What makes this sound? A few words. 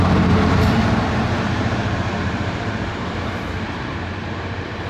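freight train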